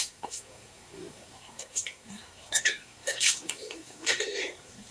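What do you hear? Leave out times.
Close-miked eating of veg chow mein noodles: slurps and chewing sounds at irregular intervals.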